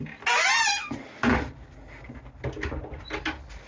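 A wooden cabinet door's hinge squeaks once as the door swings, with a sharp knock about one and a half seconds in as the door shuts, then a few faint clicks.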